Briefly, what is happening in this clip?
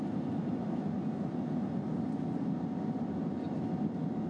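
Airliner cabin noise from a window seat: the steady, even rush of the jet engines and air, with a faint steady tone above it.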